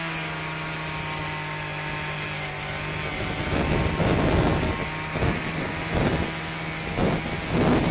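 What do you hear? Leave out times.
Chainsaw running at high revs while cutting into a standing tree.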